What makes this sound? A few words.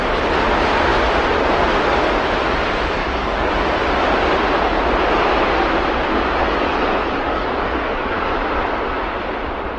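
airliner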